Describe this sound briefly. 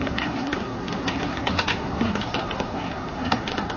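Slow typing on a computer keyboard: single keystrokes clicking one at a time, irregularly spaced, as a word is typed out letter by letter.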